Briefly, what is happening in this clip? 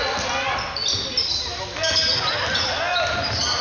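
Basketball game sound in a large gym: a ball bouncing on the court amid spectators' voices, shouting and talking throughout.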